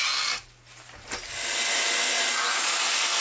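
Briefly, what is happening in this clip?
Light clicks and knocks as a sliding compound miter saw is handled and set.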